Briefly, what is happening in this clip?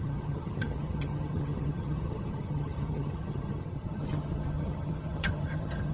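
Hand tools clicking and clinking on the oil-pan drain plug, a wrench loosening it and later a ratchet-type torque wrench tightening it.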